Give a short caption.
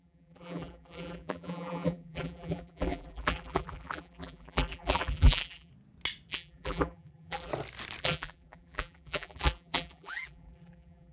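Unboxing: a cardboard box and its packaging handled and opened, with tearing, plastic wrap crinkling, and knocks as pieces are set down on a table. The handling is dense and irregular for most of the time.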